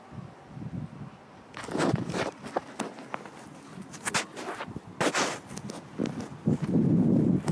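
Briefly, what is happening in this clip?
Footsteps on rough ground, irregular.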